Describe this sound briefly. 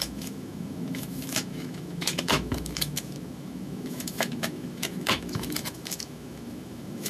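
Trading cards and their plastic holders and wrappers being handled on a table: scattered sharp clicks and light rustling, about a dozen separate clicks, over a faint low hum.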